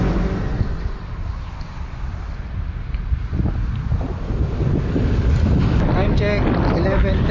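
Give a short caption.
Wind buffeting a helmet-camera microphone while cycling, with road traffic noise.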